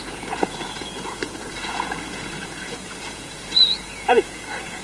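Brief animal calls over faint outdoor background: two short high chirps and a quick rising call about four seconds in, with a few light knocks.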